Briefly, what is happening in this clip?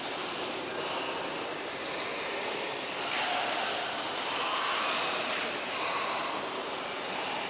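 Steady hiss and rumble of a reverberant sports hall on old camcorder audio.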